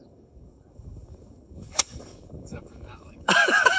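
A golf club striking a ball off the grass: one sharp click about two seconds in. Near the end a person lets out a loud, wavering vocal cry, the loudest sound here.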